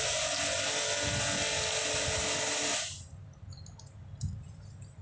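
A motor-driven machine running with a steady whirring hiss for about three seconds, starting suddenly and cutting off sharply. After it come a few faint clicks of a hand screwdriver driving screws into a plastic valve body.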